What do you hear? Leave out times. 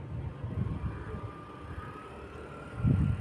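Outdoor ambience: wind buffeting the microphone in low gusts.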